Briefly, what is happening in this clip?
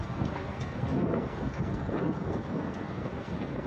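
Harbor tugboats' diesel engines droning low and steady as they pull a freighter.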